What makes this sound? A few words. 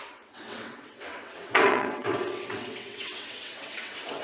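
kitchen sink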